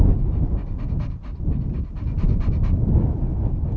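Dog panting rapidly close by, a few breaths a second, over a low steady rumble.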